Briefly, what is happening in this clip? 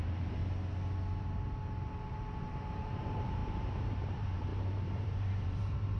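Carburetted 350 V8 MerCruiser stern-drive engine running steadily at cruise, about 23 to 24 knots, with wind and water rushing past the hull.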